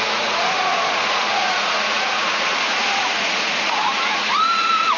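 A full gate of 450cc motocross bikes revving and pulling away from the start line, making a dense, steady engine roar with single engine notes gliding up and down through it. A short, high held note stands out near the end.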